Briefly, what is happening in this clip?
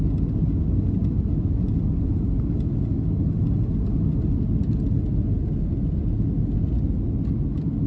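A Boeing 737-800's two CFM56-7B26 turbofans at takeoff thrust during the takeoff roll, heard inside the cabin over the wing: a loud, steady low roar with runway rumble.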